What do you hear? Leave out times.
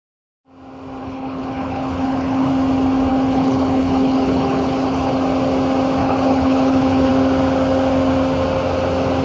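Boatyard travel lift running steadily while hauling out a sailboat: a constant engine-and-hydraulic hum that swells and eases slowly.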